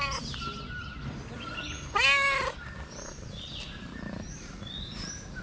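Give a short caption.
Tabby cat meowing.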